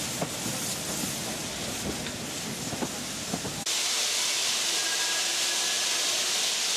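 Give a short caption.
Four steam locomotives at the head of a passenger train working hard, heard from a carriage window: a dense, continuous exhaust thrash mixed with the clatter of the carriage wheels.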